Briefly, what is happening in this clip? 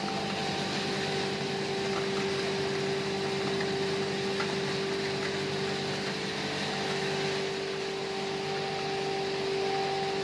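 ACM pulveriser mill and its blower fan running steadily while grinding maize into powder: a loud, constant whirring with a steady hum.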